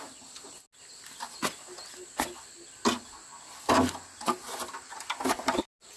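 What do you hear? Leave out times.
Scattered light knocks and scrapes of wooden posts and corrugated fibre-cement roofing sheets being handled.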